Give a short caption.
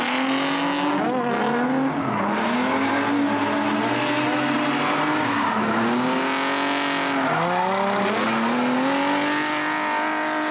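Drift cars' engines revving hard.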